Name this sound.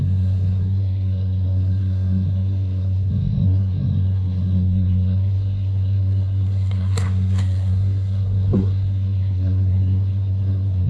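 power screwdriver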